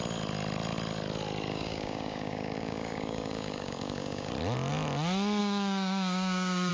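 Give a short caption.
Two-stroke chainsaw revved in short blips.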